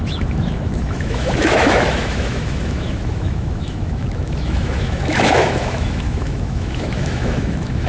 Washington St, Newport, RI, USA - Water and Birds, Newport
Sounds of water and birds in Newport, RI
Zoom h6